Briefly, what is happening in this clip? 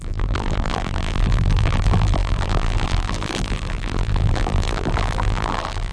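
Downhill mountain bike ridden down a dirt forest trail, heard from a helmet or chest camera.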